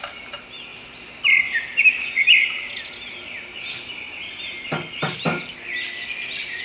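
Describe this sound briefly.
A metal spoon clinking and scraping in a glass mixing bowl as salad is tossed, with repeated clusters of short, high chirps and scattered sharp clicks.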